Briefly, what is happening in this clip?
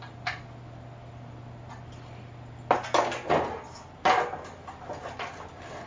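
Sheet-steel cabinet panels and bars clanking and knocking as they are handled and fitted together.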